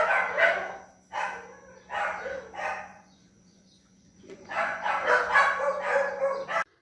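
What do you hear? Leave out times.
Animal calls in repeated short bursts.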